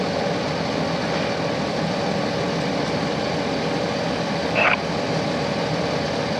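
A steady engine drone with a faint constant hum, holding level throughout. A brief high chirp about four and a half seconds in.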